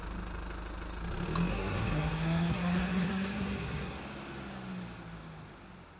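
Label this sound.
engine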